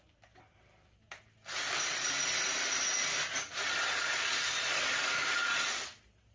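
Cordless drill boring through the steel bracket of a transmission crossmember held in a vise, starting about one and a half seconds in and running for about four and a half seconds with a brief break in the middle. The bit is worn dull.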